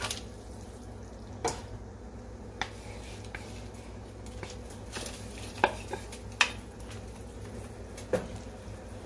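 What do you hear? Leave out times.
Scattered clinks and knocks of kitchen dishes: a ceramic bowl and wooden spoon knocking as noodles are scraped from the bowl into a steel stockpot, over a steady low hum.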